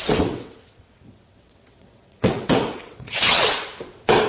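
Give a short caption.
Hammer driving poly pins into kerb edge trim to fix it along a flat roof edge.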